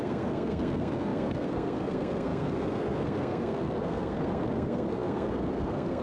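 Steady rush of wind and water noise from a boat moving at speed on open water, with no clear engine note and no changes.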